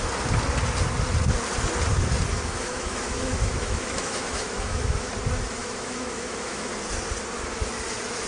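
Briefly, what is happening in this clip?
A mass of honey bees buzzing steadily as a package colony is brushed out of its package into a hive box.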